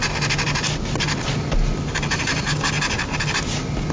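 Soft graphite pencil scratching on paper in rapid short shading strokes, filling in shadow, with one soft thump about two seconds in.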